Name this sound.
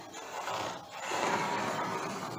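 pencil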